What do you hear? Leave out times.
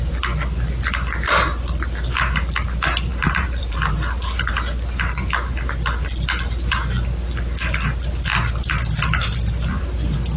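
A dog eating from a plastic bowl: faint, irregular clicks and crunches of chewing.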